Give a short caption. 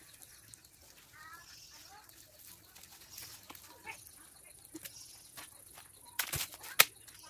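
Scattered clicks and rustling of a small tree's branches and leaves as a man climbs down it.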